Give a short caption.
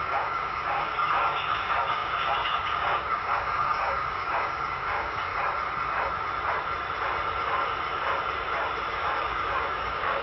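HO scale BLI Union Pacific #844 model train running past on the track: a steady whir with a fast, even pulse.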